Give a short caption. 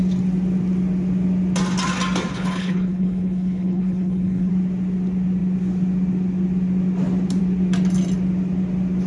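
Steel colander and metal spoon knocking and scraping against a large steel cooking pot as cooked rice is tipped in and spread.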